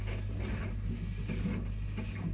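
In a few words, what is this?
dishwasher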